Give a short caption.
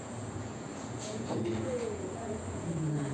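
A steady high-pitched insect trill, like crickets, in the background, with a few short voiced sounds from people in the room.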